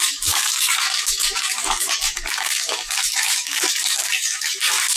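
Crinkly snack wrapper being handled and pulled open by hand, a dense run of crackles.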